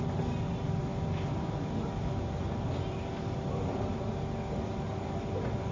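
Steady machine hum with several fixed pitches over a noisy background. A wooden pestle knocks once in a clay mortar right at the start, and a couple of faint knocks follow from food preparation.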